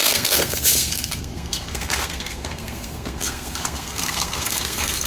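Packaging being handled while exhaust parts are unpacked: rustling and crinkling of bubble wrap, wrapping paper and cardboard, loudest in the first second. After that come faint scattered handling ticks over a low steady hum.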